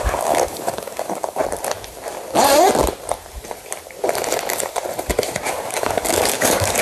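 A soft padded carry bag being opened and rummaged through by hand: fabric rustling and small clicks, with a louder burst of handling noise about two and a half seconds in.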